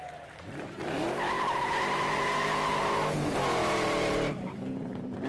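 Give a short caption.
Supercar engine on a demo run.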